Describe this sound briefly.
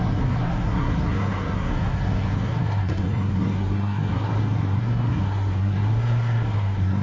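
Side-by-side UTV engine running, its revs rising and falling again and again.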